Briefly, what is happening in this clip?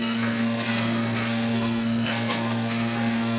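Case packer with a pneumatic gripper head running through its cycle: a steady machine hum, broken by stretches of air hiss that start and stop abruptly and by short mechanical clicks as the head lowers and lifts containers.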